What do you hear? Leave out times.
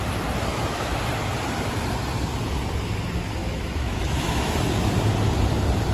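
Wind buffeting the microphone over a steady wash of small waves breaking on the shore.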